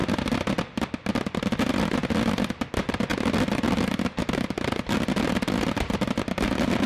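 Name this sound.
fireworks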